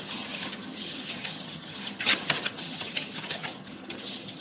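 Thin white paper wrapping crinkling and rustling in the hands as it is pulled open, with a few sharper crackles a little over two seconds in.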